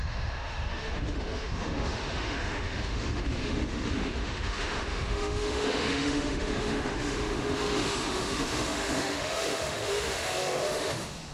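Formula Offroad buggy's engine held at high revs, its pitch steady for a while and then rising and falling, as the buggy skims across a river with its tyres churning and throwing up water. Near the end the sound dips briefly and the engine comes back at a different pitch.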